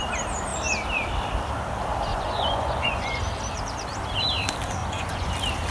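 Several birds chirping and singing in short, sliding notes over the steady rush of a shallow river. A few faint clicks come near the end.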